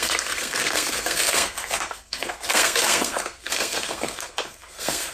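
A paper bag crinkling and rustling as it is pulled open by hand, in irregular crackles that die away near the end.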